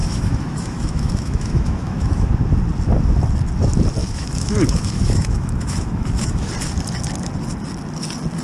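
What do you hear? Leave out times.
Stones and sand being scraped and shifted by a gloved hand probing with a handheld metal-detecting pinpointer, over a loud low rumble.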